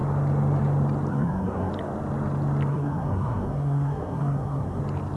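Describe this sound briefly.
36-pound-thrust electric trolling motor running at full power, turning a homemade egg-shaped propeller: a steady low hum that wavers slightly in strength, over an even wash of noise.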